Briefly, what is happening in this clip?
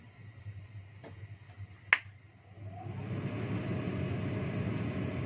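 A few soft clicks.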